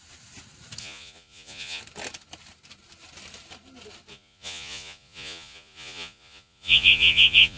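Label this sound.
bird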